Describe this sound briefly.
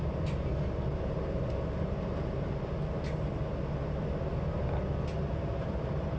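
Cabin noise of a moving New Flyer XD60 articulated diesel bus.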